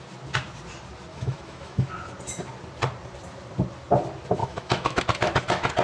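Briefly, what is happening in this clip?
Rolling pin working roti dough on a board: a few scattered knocks.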